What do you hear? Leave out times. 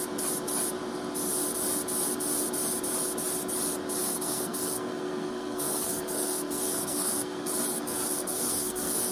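Airbrush spraying Createx Autoborne primer sealer in light coats.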